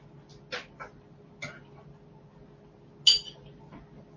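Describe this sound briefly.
A utensil scraping out a nearly empty glass jar of tomato paste.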